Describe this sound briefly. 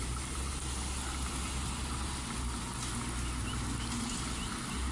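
Pond fountain spraying and splashing as a steady rush.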